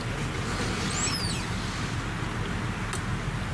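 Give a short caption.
Steady low rumble of distant traffic.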